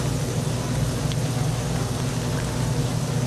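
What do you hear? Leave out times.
Steady hiss of food sizzling on a steel flat-top griddle, over a constant low hum.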